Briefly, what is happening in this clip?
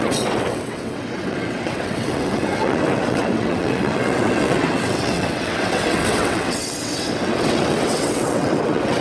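Double-stack intermodal container train passing: steady noise of steel wheels running on the rails under the loaded well cars, with a thin high wheel squeal now and then.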